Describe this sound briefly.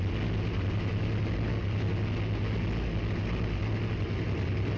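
NHRA nitro funny car's supercharged V8 running at a steady idle, heard from inside the cockpit and so loud that the recording is overloaded.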